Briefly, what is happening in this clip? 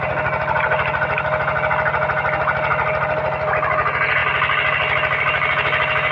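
Engine of a pond-draining water pump running steadily with a rapid, even knocking beat and a steady whine.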